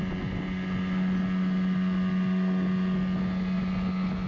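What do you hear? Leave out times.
Nissan Marine 9.8 hp outboard motor on an inflatable boat running at full throttle, a steady unchanging engine note, with wind buffeting the microphone.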